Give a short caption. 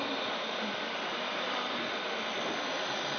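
Small electric motors and gearboxes of RC model trucks whining as they drive, over a steady background of hall noise and distant voices.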